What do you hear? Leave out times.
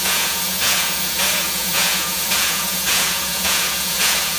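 Steam locomotive standing in steam, hissing steadily.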